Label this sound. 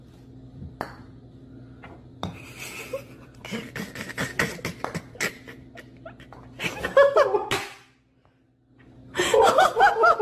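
laughter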